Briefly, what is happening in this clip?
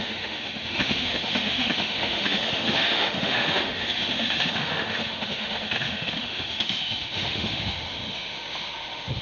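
Electric express train, a WAP-7 locomotive hauling passenger coaches, running through a station at speed.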